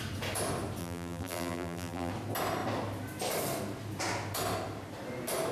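Weight-driven turret clock mechanism from 1597 ticking, its escapement giving a sharp knock about once a second, each with a brief ring after it.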